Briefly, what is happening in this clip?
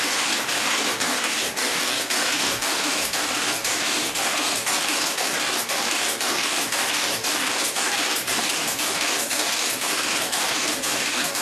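Monotype-style composition caster running, casting metal type under Raspberry Pi control.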